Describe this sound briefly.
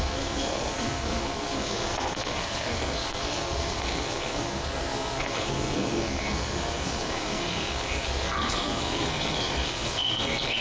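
Woodland birdsong.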